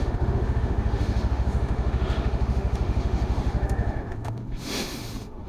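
Yezdi Adventure's 334 cc single-cylinder engine idling with a steady low beat. About four and a half seconds in there is a short rustling burst.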